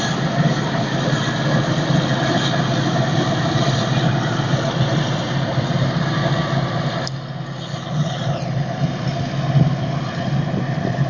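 Claas Jaguar 840 self-propelled forage harvester running under load as its Kemper rotary header cuts and chops green rye, a loud steady machine drone. It grows quieter and duller about seven and a half seconds in as the machine moves away, and a few irregular bursts of noise come near the end.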